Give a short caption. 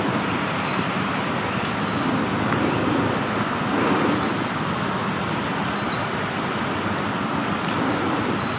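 Crickets chirping in a steady, rhythmic pulsed trill.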